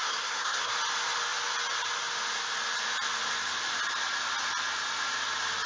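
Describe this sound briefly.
Corded electric drill fitted with a centre drill and clamped in a lathe-mounted drill holder, running steadily at free speed with an even motor hum, with a few faint ticks.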